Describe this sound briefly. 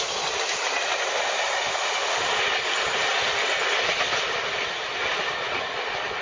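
Express passenger train behind a WDM-3D diesel locomotive rushing past at speed, its coach wheels clattering over the rail joints in a fast, steady rhythm.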